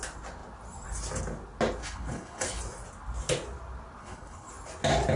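Plastic tire levers knocking and scraping against a bicycle rim and tire bead as the tire is prised off: a few separate knocks, with a louder one near the end.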